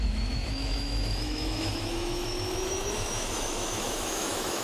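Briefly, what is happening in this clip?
Jet engine spooling up.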